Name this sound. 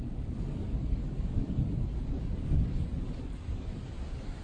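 rumble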